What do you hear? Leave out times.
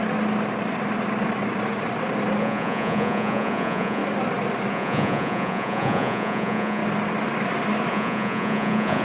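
Diesel engine of a Mercedes-Benz Econic aerial ladder fire truck running as the truck moves off, with several short air-brake hisses. A steady high tone runs over it most of the time.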